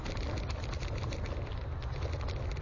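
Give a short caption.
Mountain bike riding over dirt singletrack: a steady low wind rumble on the action camera's microphone, with tyres crackling over dirt and grass and the bike rattling continuously.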